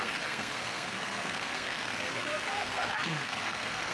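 Steady hiss of rain falling, with faint voices in the background.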